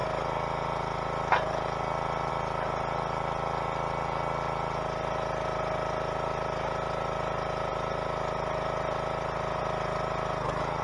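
Engine of the firewood-splitting equipment idling steadily, with a single sharp click about one and a half seconds in.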